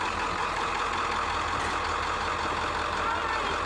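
International 3800 school bus's T444E turbo-diesel V8 idling steadily.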